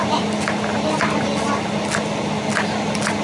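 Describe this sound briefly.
Knife chopping green onions on a wooden cutting board.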